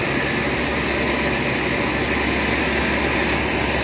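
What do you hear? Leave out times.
Diesel engine of a crawler tractor running steadily as it tills a flooded rice paddy, with a steady hum and low rumble.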